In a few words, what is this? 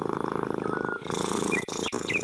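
cat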